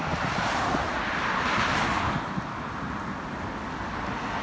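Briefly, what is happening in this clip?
Road traffic: cars passing one after another, each rising and fading in a swell of tyre and engine noise.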